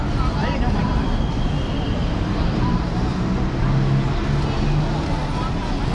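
City street ambience: a steady low rumble of traffic, with indistinct voices of people talking.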